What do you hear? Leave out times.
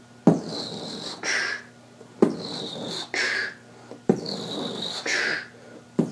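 Rhythmic beatbox-style mouth noises.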